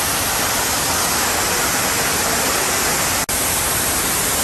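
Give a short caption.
Steady rushing and splashing of an ornamental fountain's row of water jets falling back into its pool.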